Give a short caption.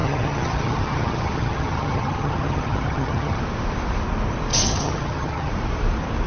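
Street traffic at a city intersection.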